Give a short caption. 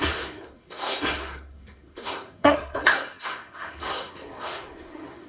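Percussion objects on a tabletop being scraped, rubbed and struck in irregular clicks and scrapes, with a few short high tones.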